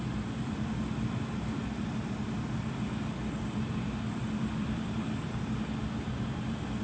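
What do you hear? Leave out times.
Cabin noise of a Cessna 208B Grand Caravan EX low on approach: its single Pratt & Whitney PT6A-140 turboprop and propeller drone steadily. There is a strong low hum and a faint high whine over it.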